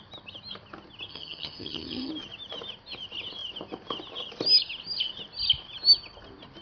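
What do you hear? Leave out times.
A flock of about thirty day-old broiler chicks peeping continuously, many high, short chirps overlapping with no break.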